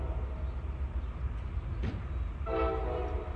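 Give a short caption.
Diesel locomotive horn on an approaching train sounding four blasts.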